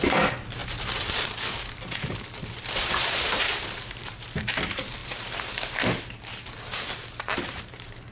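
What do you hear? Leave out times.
Plastic bags and newspaper wrapping crinkling and rustling as sealed bags of aquatic plants are unpacked by hand.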